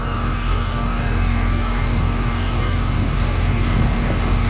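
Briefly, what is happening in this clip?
Outdoor air-conditioner condenser unit running: a steady mechanical hum and fan drone with a constant whine.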